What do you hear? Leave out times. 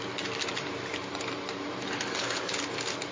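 Irregular light clicks and taps of a small toy monster truck being turned over and handled in the hands, its wheels and body knocking together, over a faint steady hum.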